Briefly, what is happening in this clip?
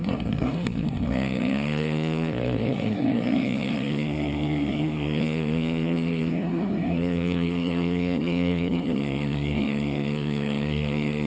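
1999 Yamaha WR400F's four-stroke single-cylinder engine under full throttle, climbing a steep sand dune.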